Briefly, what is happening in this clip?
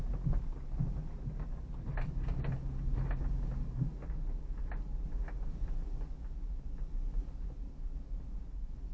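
Hyundai Terracan's 3.5-litre V6 running low and steady as the SUV creeps along a snowy track, heard from inside the cabin.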